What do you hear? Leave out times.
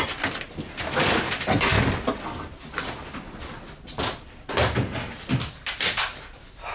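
Scattered knocks, clicks and rustling of objects being handled.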